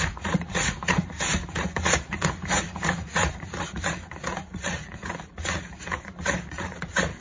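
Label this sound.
mandoline slicer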